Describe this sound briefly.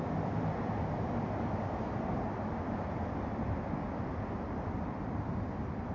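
Steady road-traffic noise, with the low rumble of a diesel locomotive approaching from a distance.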